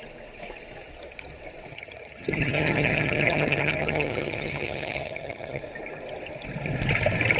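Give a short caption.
A scuba diver breathing through a regulator underwater.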